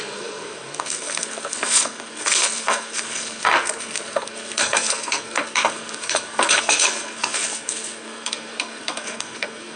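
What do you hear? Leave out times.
Kitchen handling sounds: repeated clinks and knocks of a glass bowl and utensils, with some crinkling of plastic wrap.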